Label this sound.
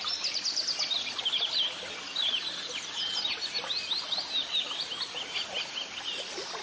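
songbird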